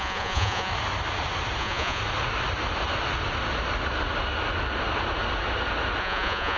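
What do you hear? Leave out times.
Airbus A330-300 jet engines at take-off power through the take-off roll and lift-off.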